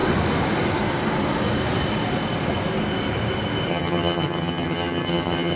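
Old-stock metro train braking into an underground station, its cars rolling past with a steady rush of wheel and running noise that eases slightly as it slows. A faint thin squeal comes in about halfway.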